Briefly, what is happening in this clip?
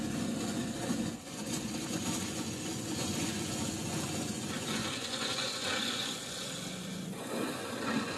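Bowl gouge cutting the outside of a spinning walnut log blank on a wood lathe: a steady, rough shaving-and-scraping noise as the tool peels off curls.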